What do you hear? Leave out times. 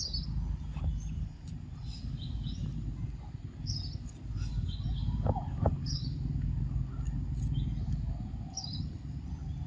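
Small birds chirping, with many short, high chirps and quick gliding calls scattered throughout, over a steady low rumble and a couple of sharp clicks.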